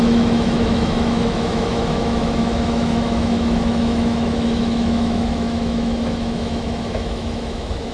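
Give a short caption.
A JR EF64 electric locomotive hauling a string of E217-series commuter cars away at low speed.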